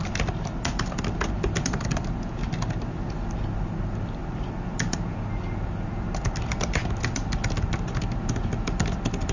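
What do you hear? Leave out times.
Typing on a computer keyboard: runs of quick keystrokes in bursts with short pauses between them, over a faint low steady hum.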